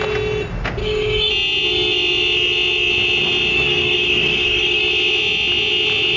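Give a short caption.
Vehicle horns held down in a long, loud, steady blast.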